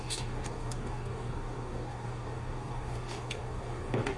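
Several short plastic clicks and taps as lithium-ion cells and a small USB battery charger are handled on a tabletop: a few just after the start, another near one second, and a pair late on. They sit over a steady low hum and hiss that never lets up.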